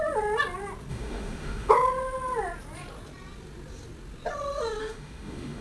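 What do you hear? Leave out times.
A dog whining and howling: a string of about six drawn-out calls, each rising and falling in pitch, with short gaps between them.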